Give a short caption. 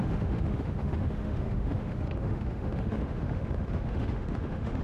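Kawasaki Ninja 1000SX's inline-four engine on its stock exhaust, pulling along at road speed with its note climbing in a few slow rises, under heavy wind rush on the microphone that grows louder as speed builds.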